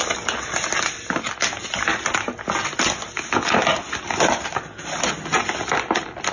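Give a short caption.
Plastic packaging bags crinkling and rustling as they are handled and opened, in irregular bursts of crackle.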